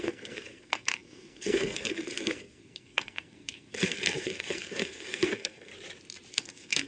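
Packaging rustling and crinkling, with scattered small clicks and knocks, as diecast toy cars are taken out of a box.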